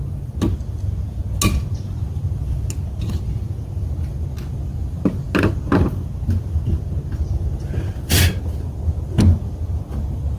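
Scattered sharp clicks and knocks of a screwdriver and hand tools on the plastic clamp and fittings of a car's fuel-pump access cover, over a steady low rumble. The loudest click comes about one and a half seconds in, with a few more knocks later.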